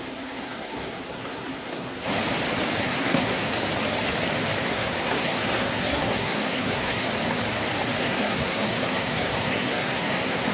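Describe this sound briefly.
A stream flowing steadily.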